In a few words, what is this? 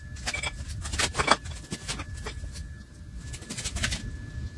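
clicks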